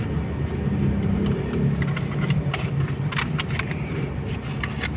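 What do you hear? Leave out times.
Steady low hum of a stationary car heard from inside the cabin, with scattered sharp clicks and rustling as a wallet and banknotes are handled.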